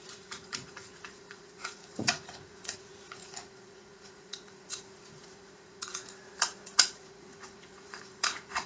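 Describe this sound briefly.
Irregular small clicks and taps as metal parts of a Huina 580 all-metal model excavator's arm and its small screws are handled and fitted together by hand, a few of them sharper knocks. A steady faint hum lies underneath.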